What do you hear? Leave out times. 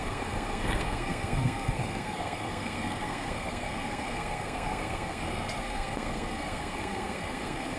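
Small shallow stream running steadily.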